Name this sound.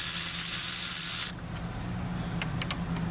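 spray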